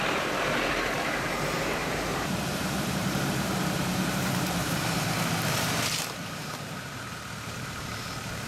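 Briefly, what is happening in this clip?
Toyota Land Cruiser's diesel engine working under load as the 4x4 crawls over rock ledges, its revs rising and falling, with a couple of sharp knocks.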